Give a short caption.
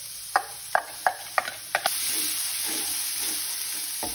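Ground chili paste frying in oil in a wok, sizzling steadily while a spatula scrapes and stirs it in irregular strokes.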